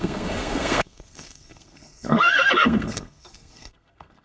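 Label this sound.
horse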